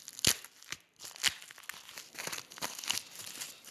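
Plastic bubble wrap of a padded envelope crinkling and crackling as it is handled, in irregular sharp crackles, the loudest about half a second and one and a half seconds in.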